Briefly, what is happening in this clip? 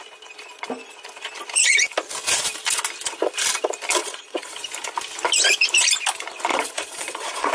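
Fresh spinach being picked over by hand: a quick, irregular run of small crisp snaps as stems are broken off, leaf rustles, and light taps on a plastic colander.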